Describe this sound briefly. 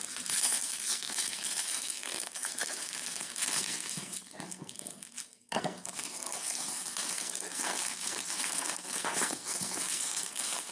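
Plastic bubble wrap crinkling and rustling as hands unwrap a boxed puzzle cube.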